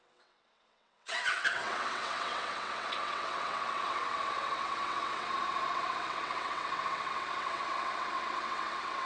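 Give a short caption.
A 2015 Honda CTX700 DCT's parallel-twin engine being started: a few light switch clicks.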